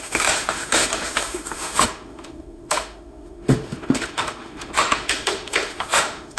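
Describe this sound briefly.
Hot Wheels blister pack being torn open by hand.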